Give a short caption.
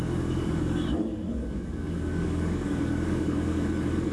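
Honda CBR650R inline-four motorcycle engine with an SC Project exhaust, running steadily at low revs.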